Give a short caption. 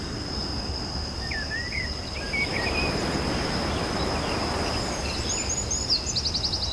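Outdoor nature ambience.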